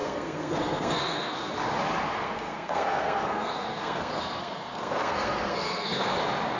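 Small rubber handball smacking against the front wall and bouncing off the floor several times during a rally, each hit echoing around a large hall; the loudest hit comes about three seconds in.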